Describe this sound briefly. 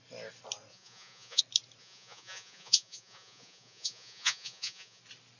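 Handcuffs being handled at a man's wrists: a run of sharp metallic clicks and clinks.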